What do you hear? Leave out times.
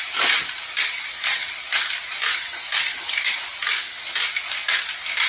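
Aerosol spray-paint can hissing as paint is sprayed onto a panel.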